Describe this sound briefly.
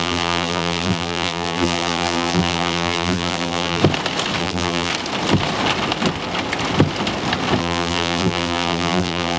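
Heavy rain striking a vehicle's roof and windshield, heard from inside the cab, a steady hiss with frequent sharp drop hits.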